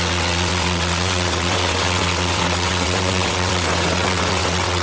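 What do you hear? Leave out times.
Boat engine running steadily at speed with an even low drone, over the constant rush of spray thrown up along the hull.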